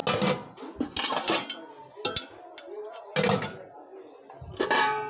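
Stainless steel pots and lids clinking and clanking as they are handled: several separate knocks, the last, near the end, ringing on briefly like struck metal.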